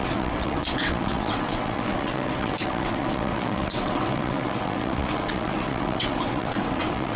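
Close-miked wet chewing and mouth smacks of a person eating fried pork and rice by hand, with about five short sharp clicks spread through.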